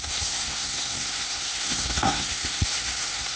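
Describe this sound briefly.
Minced pork frying with chopped garlic in oil in a nonstick wok, with a steady sizzle. A wooden spatula stirs and breaks up the meat, with an occasional knock or scrape against the pan.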